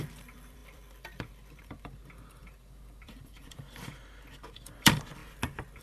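Scattered small clicks and taps over a faint steady background hum, the loudest click about five seconds in.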